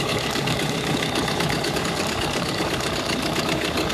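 Small outboard motor on an inflatable dinghy idling steadily.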